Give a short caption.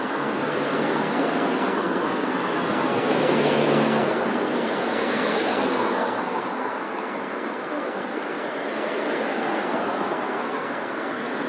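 Road traffic.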